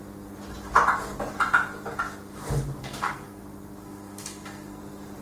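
A cat pawing at a metal window latch and stay, which rattle and knock in a cluster of short clatters lasting about two and a half seconds, with one dull thump in the middle. A steady low hum runs underneath.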